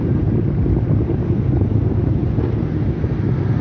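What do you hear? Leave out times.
Steady wind rumble buffeting a handheld phone's microphone, with a motorbike engine running underneath while riding along the road.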